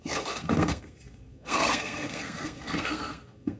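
Glazed ceramic birdhouse handled and then turned around on a wooden box lid: a brief knock about half a second in, then a rough scraping rub lasting nearly two seconds.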